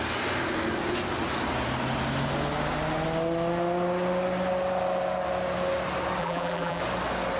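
Ferrari 599 GTO's straight-piped V12 under way. The engine note rises about two and a half seconds in as the car accelerates, then holds steady as it pulls away.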